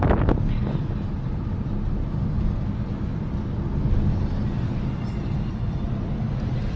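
Steady low rumble of a car's engine and tyres heard inside the cabin while driving.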